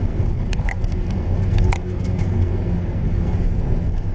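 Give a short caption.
Mazda MX-5 NB's 1.8-litre four-cylinder engine heard from inside the cabin, driven hard on a rally stage. Its pitch climbs under acceleration and drops back through braking and gear changes.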